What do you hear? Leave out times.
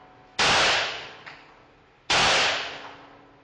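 Sig Sauer P226 X-Six pistol firing sixteen aimed single shots, each with a short ringing tail.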